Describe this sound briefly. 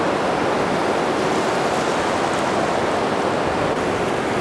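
Steady rushing water noise with no distinct events.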